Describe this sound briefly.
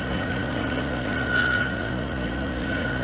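Homemade wood lathe motor running steadily while a turning chisel is held against the spinning wooden piece, cleaning it up.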